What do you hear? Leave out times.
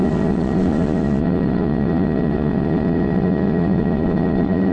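Steady hum and hiss with several fixed tones, unchanging throughout.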